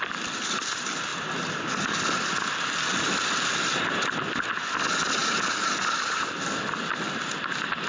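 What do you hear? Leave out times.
Skis scraping and hissing over hard-packed groomed snow on a fast downhill run.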